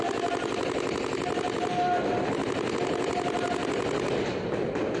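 Paintball markers firing rapidly in long, unbroken strings, many shots a second.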